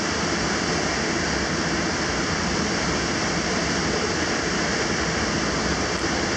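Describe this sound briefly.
Storm-force typhoon wind funnelled between high-rise tower blocks, with heavy wind-driven rain: a loud, steady rushing noise.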